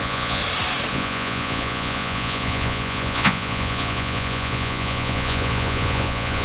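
An engine idling steadily, with one brief click about three seconds in.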